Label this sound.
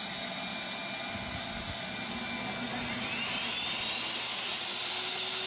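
table saw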